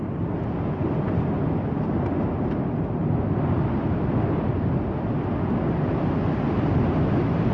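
Lava fountaining from a volcanic spatter cone: a loud, steady, low rushing noise of gas and molten lava spattering out of the vent.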